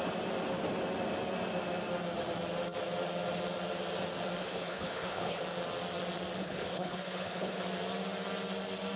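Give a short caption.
Remote-controlled helicopter's motors and rotors, heard close up from the craft itself.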